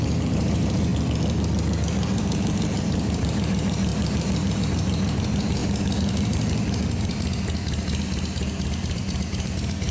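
2005 Harley-Davidson Sportster 883's carbureted 883cc air-cooled V-twin idling steadily through Screaming Eagle mufflers, just after being started with the choke pulled a little.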